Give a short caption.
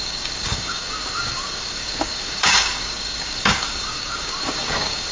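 Sharp chopping knocks.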